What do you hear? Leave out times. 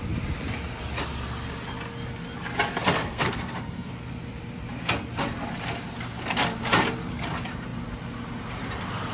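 Tata Hitachi Shinrai backhoe loader's diesel engine running steadily, with scattered knocks and scrapes as its bucket digs into and shifts broken concrete rubble.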